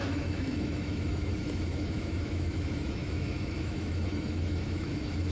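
Steady low hum and rumble of room background noise, with a faint click just after the start.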